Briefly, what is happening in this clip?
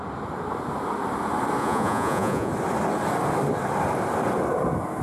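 Class 380 electric multiple unit approaching and passing beneath on the adjacent track.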